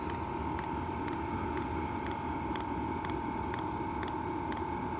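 Chinese diesel air heater running through its startup cycle: the blower fan gives a steady whirr with a high whine, and the fuel dosing pump ticks about twice a second as it meters diesel to the burner.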